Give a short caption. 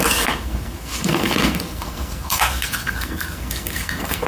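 Hollow plastic Easter eggs being handled and laid out on a table: scattered light clicks and knocks of plastic.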